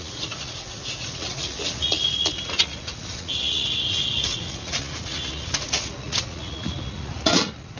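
Metal spatula scraping and clacking against a large iron wok as egg bhurji is stirred, with a couple of brief high squeals and a louder knock near the end, over a steady low rumble.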